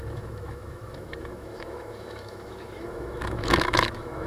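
Car engine running, heard from inside the cabin as a steady low drone. About three and a half seconds in there is a brief loud burst of noise.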